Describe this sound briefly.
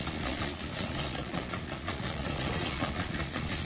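Freight train of loaded rock hopper cars rolling past at close range: a steady rumble of steel wheels on rail, with irregular clicks and clacks as the wheels cross rail joints.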